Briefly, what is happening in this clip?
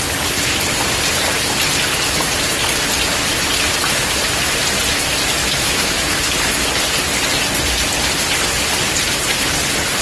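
Steady rain falling, with a few single drops ticking now and then.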